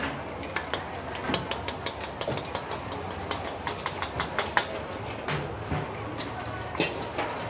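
Metal spatulas clanking and scraping against woks in quick irregular clatters during stir-frying, over the steady roar of gas wok burners.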